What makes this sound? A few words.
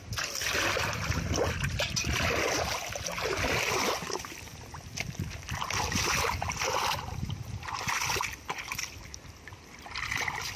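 wading footsteps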